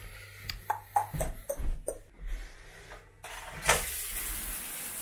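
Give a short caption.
A few clicks and knocks of handling and moving about.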